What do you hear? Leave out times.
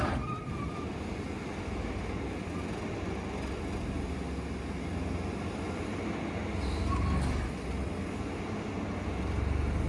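Terex RH30F hydraulic excavator running steadily under load while its Xcentric XR80 vibrating ripper breaks into rock, with a handful of sharp knocks and cracks of rock.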